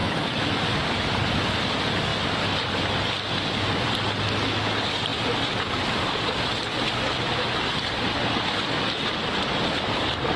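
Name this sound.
hail, siren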